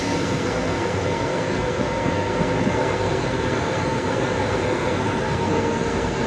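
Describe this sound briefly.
Steady interior noise of a Long Island Rail Road M7 electric railcar heard inside its small restroom: an even rush with a steady hum at two pitches.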